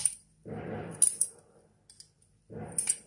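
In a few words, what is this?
scissors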